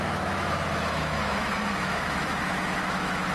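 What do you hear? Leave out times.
2017 Harley-Davidson Street Glide's Milwaukee-Eight 107 V-twin being started.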